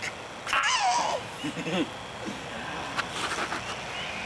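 A baby gives a high-pitched squeal that falls in pitch about half a second in, followed by a short, lower voiced sound.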